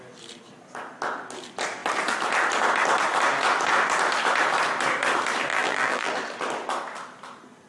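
Audience applauding. Scattered claps build to full applause about one and a half seconds in, then die away near the end.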